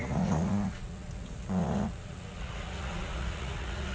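A cat snoring in its sleep, with a rough, pitched snore on each breath about every second and a half.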